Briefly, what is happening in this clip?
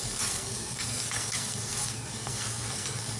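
Food sizzling on a teppanyaki griddle, a steady hiss broken by frequent sharp clicks and taps, over a steady low hum.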